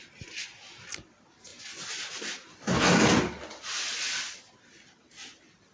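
Handling noise: a few light clicks and rustles, with one louder rustling thump about three seconds in as the recording phone is moved.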